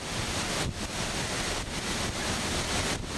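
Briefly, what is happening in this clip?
Hurricane wind blowing hard, a steady loud rush with wind buffeting the microphone and a few brief lulls.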